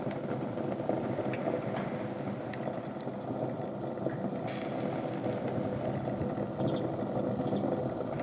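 Sneakers on fire: the flames give a steady rushing flutter, with a few faint crackling ticks.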